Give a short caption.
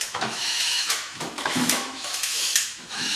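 Drywall finishing trowel scraping joint compound off a hawk and skimming it onto ceiling joints.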